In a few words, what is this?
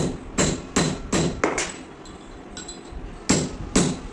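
hammer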